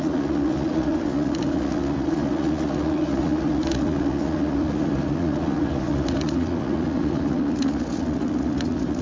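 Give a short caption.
Steady rolling noise of a bicycle riding on a paved path, picked up by a camera mounted on the bike: a continuous tyre hum and rumble whose pitch shifts slightly with speed, with a few light ticks and rattles from the bike over bumps.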